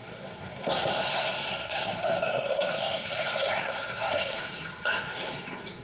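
Milk poured in a steady stream from a measuring jug into a saucepan of hot spiced tea brew. The pour starts about half a second in and lasts about four seconds. Two short knocks follow near the end.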